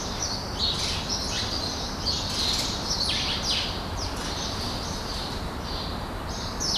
Boulevard de Lyon, Strasbourg, France - Birds and wind - courtyard
The birds in my courtyard, in the morning of the first day of confinment in France.
Recorded with ZOOM H1 on my balcony.
France métropolitaine, France